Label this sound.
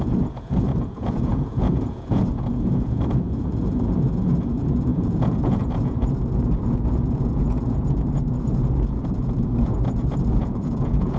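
glider landing roll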